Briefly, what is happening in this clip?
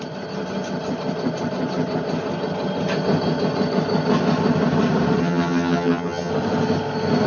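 Metalworking machinery running steadily.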